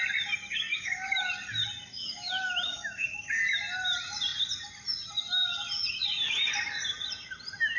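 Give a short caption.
Dense chorus of many small birds chirping and calling over one another throughout.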